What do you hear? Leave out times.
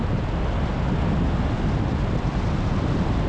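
Car driving, with a steady rumble of road and engine noise and wind on the microphone.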